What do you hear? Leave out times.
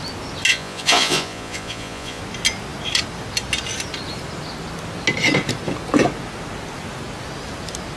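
Metal tongs and sticks of firewood clinking and knocking against a small titanium wood-burning stove as wood is pushed into its firebox: scattered sharp clicks in small clusters, a few of them louder, with quiet gaps between.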